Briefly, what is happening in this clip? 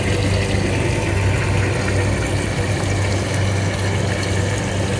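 A steady low hum of running machinery, even throughout.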